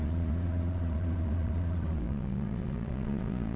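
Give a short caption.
Scania DC9 230 hp five-cylinder diesel engine of a Scania K230UB bus with ZF Ecomat 6HP502C automatic gearbox, heard from inside the cabin while driving.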